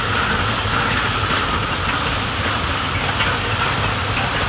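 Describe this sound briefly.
Freight train wagons rolling past at speed: a steady rumble and hiss of steel wheels on rail with a repeating clicking of the wheelsets.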